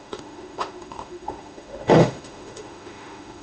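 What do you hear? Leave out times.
Eating by hand: fingers mixing rice and curry on a plate and the mouth chewing, heard as a scatter of small wet clicks and squishes.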